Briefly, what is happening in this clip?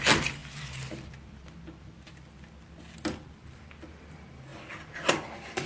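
Clear plastic packaging rustling and crinkling as it is handled, with scattered sharp taps and clicks.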